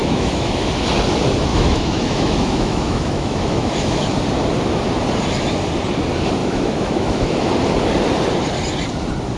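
Surf breaking and washing up the beach, with wind buffeting the microphone in a steady low rumble.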